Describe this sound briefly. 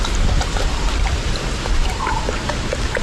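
Jamunapari–Saanen cross goats slurping and eating wet feed from a hand-held steel bowl, with scattered clicks and knocks against the bowl.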